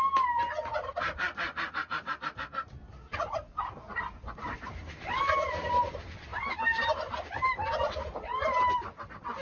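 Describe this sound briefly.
Farmyard animals calling over and over while being gathered for feed.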